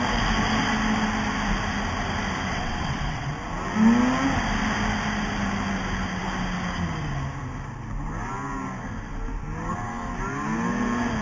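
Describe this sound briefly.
Snowmobile engine running while riding, its pitch rising and falling again and again as the throttle is opened and eased, over a steady rushing noise.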